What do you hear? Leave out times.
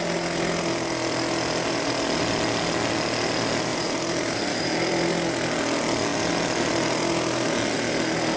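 Hand-held rock drill hammering a hole into a granite block, the drilling step of splitting the stone.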